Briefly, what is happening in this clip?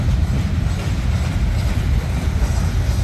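CN freight train cars rolling past on the rails: a steady, loud, low rumble with faint clicking of wheels over the track.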